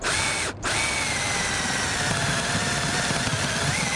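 Cordless drill boring a 1-inch spade bit into the edge of a door for the latch hole. It stops briefly twice at the start, then from about a second in runs steadily with a faint whine as the bit cuts into the wood.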